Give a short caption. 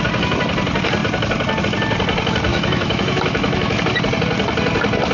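Kubota RT120 walk-behind tractor's single-cylinder diesel engine running steadily with a rapid, even beat while the tractor is stuck in mud. A few short clicks come through it.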